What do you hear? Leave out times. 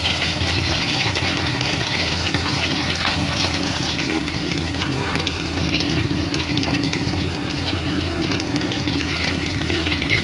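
Chicken drumsticks deep-frying in hot oil in a wok: a steady crackling sizzle of bubbling oil.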